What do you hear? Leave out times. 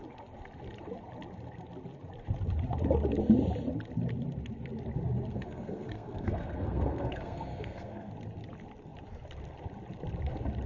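Scuba divers breathing through their regulators underwater.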